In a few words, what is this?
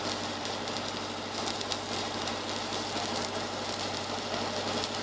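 arc welding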